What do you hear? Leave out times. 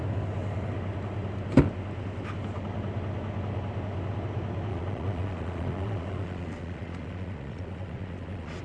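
Truck engine idling steadily, a low even hum.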